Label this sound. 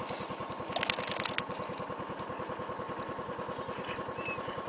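engine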